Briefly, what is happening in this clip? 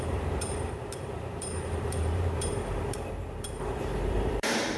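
Repeated hammer taps and metallic clinks in a truck repair workshop.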